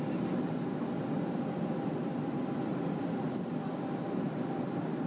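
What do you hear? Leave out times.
Steady jet-engine and airflow noise of a Boeing 737 heard inside the cabin: an even, unbroken rumble with two faint steady hums running through it.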